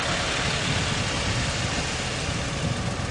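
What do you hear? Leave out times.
A van's engine idling close by.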